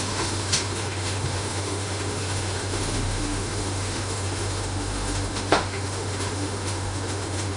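Red palm oil heating in a pot on a high gas flame, a steady hiss with a low hum under it, and three short sharp clicks of a utensil against the counter or pot, about a third of a second, one second and five and a half seconds in.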